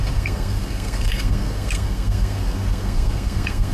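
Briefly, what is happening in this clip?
Soldering iron tip working low-melt Chip Quik solder along a chip's pins on a circuit board: faint scattered ticks and scrapes over a steady low electrical hum.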